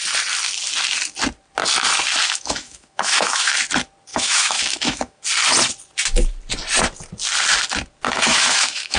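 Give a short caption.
Crunchy, bubbly slime packed with foam cubes and small beads, squished and kneaded by hand: bursts of crackling, popping and crunching with short silent gaps.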